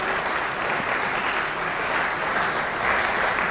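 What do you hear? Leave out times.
Church congregation applauding.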